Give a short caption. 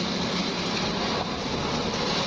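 Car driving along a street, heard from inside the cabin: steady engine and road noise with surrounding traffic.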